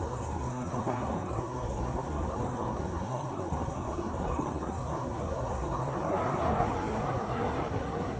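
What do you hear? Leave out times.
Wind buffeting the microphone on a motorboat under way, over the low steady hum of the boat's engine.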